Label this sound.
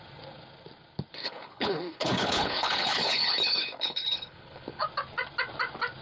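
human voice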